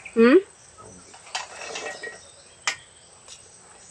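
A short hummed "mm" with a rising pitch about half a second in, then two light clicks of a metal spoon against a plate, over a steady high insect chirr.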